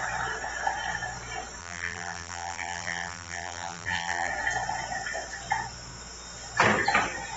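Coffee trickling and dripping through a cloth coffee strainer into a thermos, faint and irregular. A short, louder clatter about six and a half seconds in.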